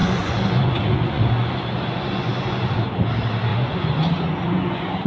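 A large vehicle running, a steady low engine hum that shifts slightly in pitch, with a few sharp clicks near the end.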